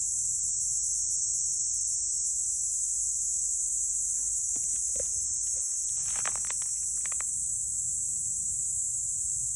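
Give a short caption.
Steady high-pitched chorus of insects droning without a break, with a few soft clicks and rustles now and then.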